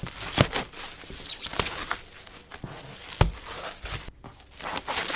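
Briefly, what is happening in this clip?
Plastic stretch wrap being pulled and peeled off a cardboard box, crinkling and tearing.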